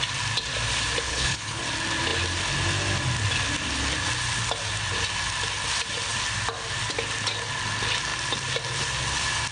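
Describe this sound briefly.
Chicken, green capsicum and carrot strips sizzling in a hot wok as a metal spatula stirs and scrapes them, with scattered clinks of the spatula against the wok.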